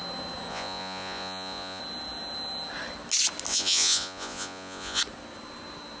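Compaq Deskpro 286 running as it tries to boot from its hard drive: a steady hum with a faint high whine. A quick cluster of clicks and rustles comes about three seconds in, with one more click near the end.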